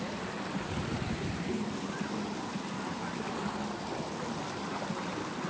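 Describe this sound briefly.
Steady rush of water-park splash-pad water spraying and running over a shallow concrete pad, with splashing as children wade through it.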